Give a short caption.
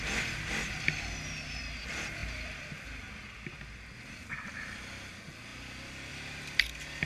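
ATV engine running as the quad drives over snow.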